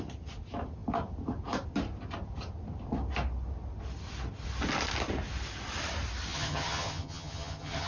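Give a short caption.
Flat floor mop with a cleaning sheet pushed back and forth over wooden flooring: a soft, repeated rubbing swish, with a few light knocks of the mop head.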